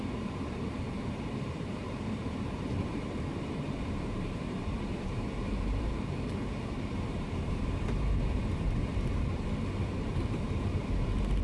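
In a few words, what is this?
car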